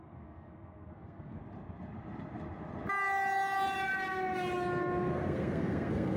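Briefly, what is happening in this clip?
A 3ES5K 'Ermak' electric freight locomotive approaches, its running noise growing louder.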